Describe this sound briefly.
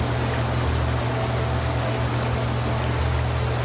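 Crickets chirping in a steady, evenly pulsed trill, faint, over a low steady hum.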